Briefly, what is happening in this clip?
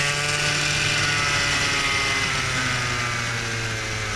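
Racing go-kart engine heard from on board.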